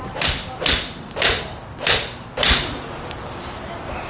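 Ping i15 7-iron striking range balls off a hitting mat: five sharp cracks in quick succession, about half a second apart.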